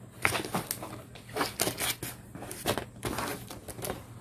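Small clear plastic bag crinkling as it is picked up and handled, in an irregular string of short crackles that starts about half a second in.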